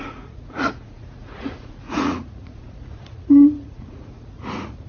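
A man breathing hard and gasping in short, separate breaths, worn out after a set of push-ups. A brief voiced moan about three and a half seconds in is the loudest sound.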